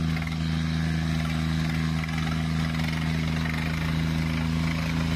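Sonalika DI-35 tractor's diesel engine running steadily at an unchanging speed.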